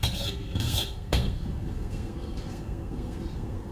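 Metal ladle knocking and scraping in a large metal wok: a few sharp strikes in the first second and a half, over a steady low rumble.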